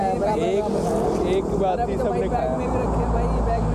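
People talking over the low rumble of road traffic; the rumble swells about three seconds in as a car goes by on the road.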